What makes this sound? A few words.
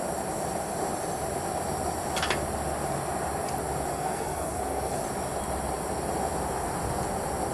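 furnace burner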